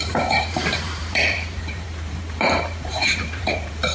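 A table knife clinking and scraping against a stoneware mixing bowl as it works an egg into crumbly dough, with about six sharp, irregular clinks.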